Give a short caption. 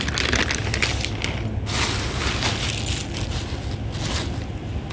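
Cats eating dry kibble off a wooden floor: a crackly crunching that comes in clusters of quick strokes.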